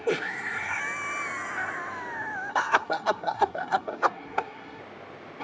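A high, wavering squeal lasting about two and a half seconds, then a man laughing hard in short bursts, about four a second.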